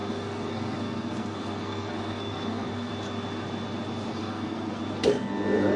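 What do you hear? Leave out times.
Metal lathe running steadily as an 8 mm die cuts a thread on a steel shaft.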